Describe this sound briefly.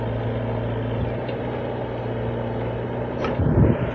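Wheeled excavator's diesel engine running steadily under hydraulic load as the bucket digs, its tone stepping up and down as the load changes.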